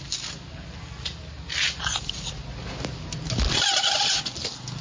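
Knocks, clicks and scraping from handling metal gear while a tape measure is readied against an aluminium airline galley cart, loudest in a rattling scrape a little after the midpoint. A low engine-like hum runs underneath and drops away about three and a half seconds in.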